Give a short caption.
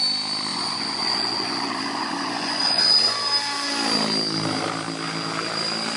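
Mikado Logo 800 electric radio-controlled helicopter flying 3D aerobatics: rotor blade noise with a steady high whine. The rotor sound shifts in pitch and swells and fades repeatedly as the helicopter manoeuvres.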